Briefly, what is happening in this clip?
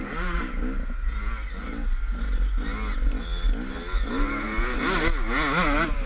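Off-road dirt bike engine revving up and down over and over as it is ridden hard along a rough trail, with the chassis rattling and knocking over the bumps.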